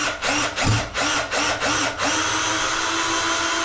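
Cordless drill driving a 3-inch wood screw into a wooden beam: a motor whine under load that pulses about four times a second for the first two seconds, then runs steady.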